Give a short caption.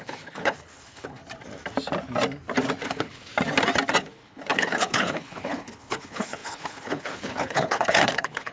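Plastic radiator fan shroud being worked loose and lifted out of a BMW E39 engine bay: irregular scraping and rubbing of plastic against surrounding parts, with sharp clicks and knocks.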